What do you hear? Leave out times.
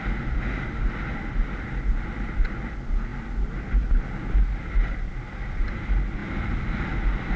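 Wind rushing and buffeting over a helmet camera's microphone on a galloping horse.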